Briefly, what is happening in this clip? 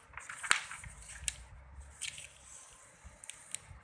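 Pencil scratching on paper as numbers are written on a worksheet, in irregular short strokes, with paper rustling as sheets are shifted. A sharp click.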